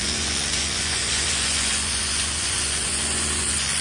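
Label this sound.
firework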